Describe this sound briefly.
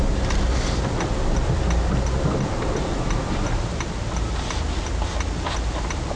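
Car's right turn indicator ticking steadily while the car is held at the traffic lights.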